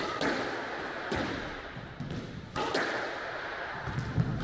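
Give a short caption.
A squash rally.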